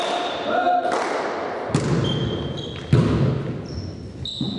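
A volleyball bounced on the sports-hall floor twice before the serve, each bounce with a short ringing ping. About one and a half seconds in comes the smack of the serve, followed by further hand-on-ball hits about once a second as the rally goes on, echoing in the hall, with brief squeaks of shoes on the floor.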